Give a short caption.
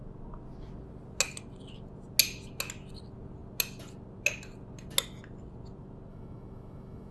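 A small ceramic dish and spoon clink and tap against a stainless steel food processor bowl as tahini is scraped in.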